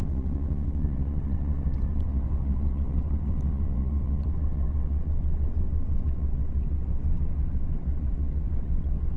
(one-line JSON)
{"title": "Quevillon, France - Boats", "date": "2016-09-18 12:50:00", "description": "Three industrial boats are passing by on the Seine river, the Bangkok, the Jasmine C and the Orca. All these boats are going to Rouen industrial harbor.", "latitude": "49.42", "longitude": "0.94", "altitude": "2", "timezone": "Europe/Paris"}